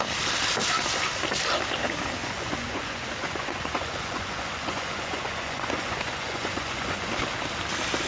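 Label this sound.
frying food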